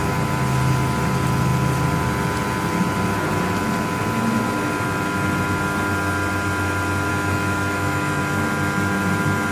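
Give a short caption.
Steady machine hum with several steady whining tones over it and a low rumble that rises and falls.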